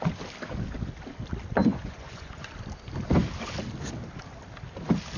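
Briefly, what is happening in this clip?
Wind buffeting the microphone over the sound of sea waves around a small boat, with about four sharp knocks.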